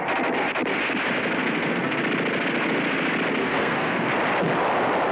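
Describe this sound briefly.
Sustained battle gunfire: rifles and machine guns firing in a dense, unbroken barrage.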